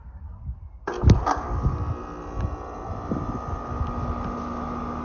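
Carrier HVAC unit starting up about half a second in: a sudden onset with a few knocks and clicks, then running with a steady hum and a high steady whine, over low irregular rumbling.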